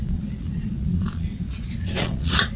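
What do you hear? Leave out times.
Pokémon trading cards being handled: quiet sliding and flicking of cards.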